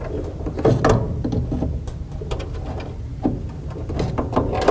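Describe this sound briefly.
Needle-nose pliers squeezing the tabs of a plastic wire harness retainer clip while the wiring is handled.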